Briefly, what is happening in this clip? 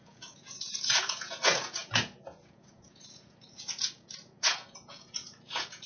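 Foil trading-card pack wrappers crinkling and tearing as packs are ripped open and handled, in repeated irregular bursts.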